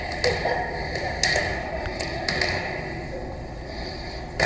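Sharp slaps of a volleyball being struck by hands during play, several single hits a second or so apart, with the loudest near the end.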